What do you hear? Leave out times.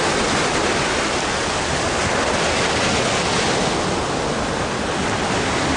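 Sea surf: small waves breaking and washing over a flat rocky shore.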